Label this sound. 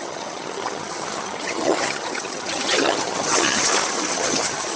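river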